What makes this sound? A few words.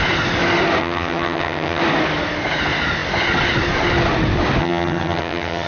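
train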